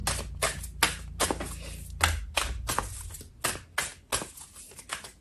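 A Star Codes Astro Oracle card deck being overhand-shuffled by hand: a quick run of short card snaps, about four a second, getting quieter toward the end.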